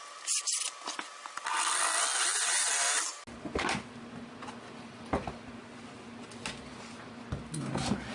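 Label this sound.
power drill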